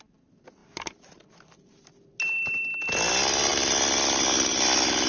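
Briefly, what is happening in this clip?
Petrol chainsaw being pull-started: a couple of sharp clicks.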